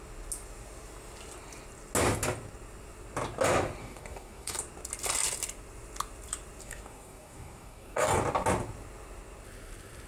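Chopped peaches tipped into a metal pot of water, with three loud knocks against the pot and lighter clatter between them. The knocks come about two seconds in, again a second and a half later, and once more near the end.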